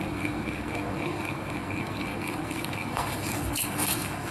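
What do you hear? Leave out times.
Satin bag lining being handled: quiet fabric rustling over a steady, faint high whine in the background.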